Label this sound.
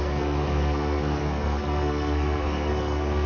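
outboard motor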